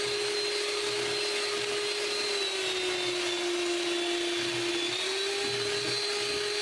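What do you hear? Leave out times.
Electric hand mixer running steadily, its beaters whisking egg yolks and sugar in a plastic bowl until the mixture turns pale.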